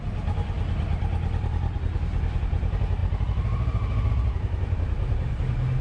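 Kawasaki 650 two-cylinder motorcycle engine running steadily through its stock exhaust.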